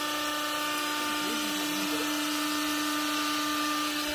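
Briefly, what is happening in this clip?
Vertical hydraulic clothing baler's electric motor and hydraulic pump running with a steady hum as the press plate compresses clothing.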